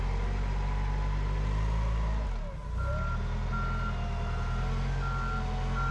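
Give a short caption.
Steel fork extensions clanking against the forks of a Clark forklift as they are fitted.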